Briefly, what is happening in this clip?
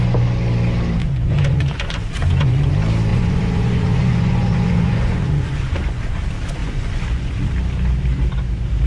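Off-road 4x4's engine running under load on a muddy track, its revs falling and rising several times as it works through the ruts.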